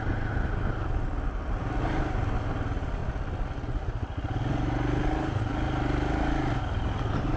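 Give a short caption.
Royal Enfield Himalayan's 411 cc single-cylinder engine running steadily under way on a dirt trail.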